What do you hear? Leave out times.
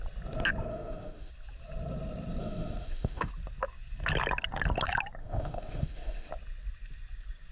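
Underwater sound picked up by a speargun-mounted camera: gurgling water noise with irregular clicks, knocks and thumps from handling the gun and line.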